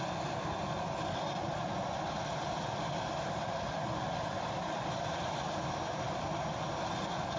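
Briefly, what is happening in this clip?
Thrush 510G crop-duster's GE H80 turboprop idling steadily with a constant turbine whine, kept running while its hopper is loaded with seed.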